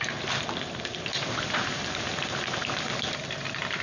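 Battered chicken pieces deep-frying in hot oil during their second fry: the oil sizzles steadily with many small scattered pops.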